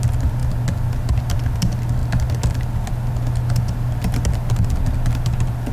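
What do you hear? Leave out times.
Computer keyboard typing: irregular key clicks as a line of code is typed.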